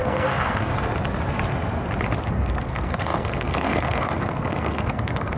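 Water showering from a watering can's rose onto the leaves, moss and soil of a ficus tray planting, rinsing off a soapy spray: a steady spattering of water.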